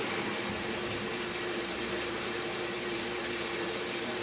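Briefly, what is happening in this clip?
CNC milling machine side-cutting a metal block with a long end mill under flood coolant: a steady cutting noise with a constant whine from the spindle and cutter.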